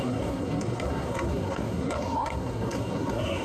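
A block of butter melting in a hot steel frying pan over a gas burner, against a steady noisy background. About seven sharp clicks or pops are scattered through the middle.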